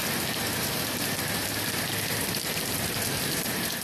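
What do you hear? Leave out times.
Heavy hurricane rain falling steadily.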